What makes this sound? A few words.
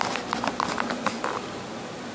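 handling noise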